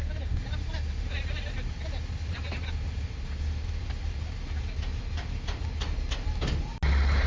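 A steady low engine rumble with faint scattered clicks. About seven seconds in it cuts off abruptly to a much louder, closer engine rumble.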